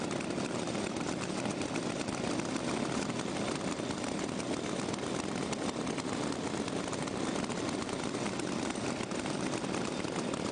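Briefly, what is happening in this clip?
Old chainsaw engine running loud and steady at an even speed, without revving up or down.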